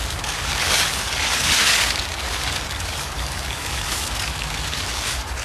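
Plastic tarp rustling and crinkling as it is shaken out and laid flat on snow, with a louder burst of crackling about one and a half seconds in.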